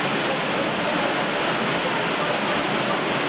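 Waterfall pouring into a rock plunge pool: a steady, even rush of falling water.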